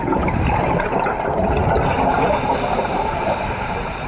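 Scuba diver exhaling through a regulator underwater: a long rush of crackling exhaust bubbles that eases off near the end.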